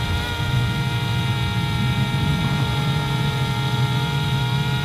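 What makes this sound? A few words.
golf cart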